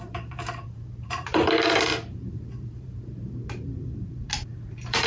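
Metallic clinks as a screwdriver takes the small screws out of the end fittings of a white metal closet rod: a sharp ringing clink about one and a half seconds in, faint clicks, and another shorter ringing clink near the end.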